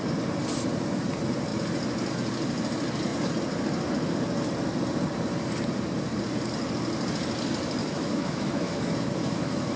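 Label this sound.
diesel locomotive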